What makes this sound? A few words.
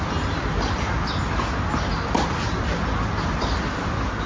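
ambience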